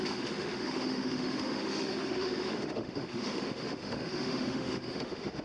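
Small motorboat engine running steadily as it tows a dinghy, its steady hum over a rush of wind and choppy water.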